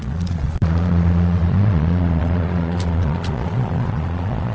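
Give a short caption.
Car engine idling.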